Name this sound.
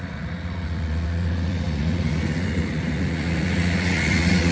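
diesel train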